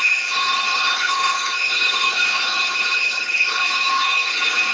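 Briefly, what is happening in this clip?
Propane torch burning with a steady hiss and a high singing whistle made of several pure tones, its pitch wavering slightly.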